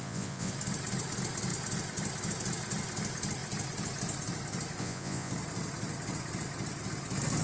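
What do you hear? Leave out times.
1965 Harley-Davidson Panhead Electra Glide's V-twin engine catching on a kick start, its first start in three years.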